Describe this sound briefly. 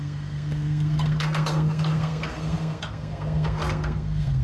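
Scattered metal clicks and clanks of a ratchet tie-down strap and its hooks being released from a car's wheel on a steel car-hauler trailer deck.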